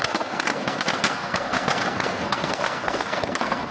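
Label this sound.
firecrackers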